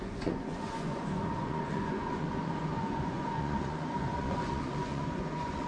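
A door latch clicks as the lever handle is pressed and the door swings open. Over it runs a steady droning hum with a constant thin whine.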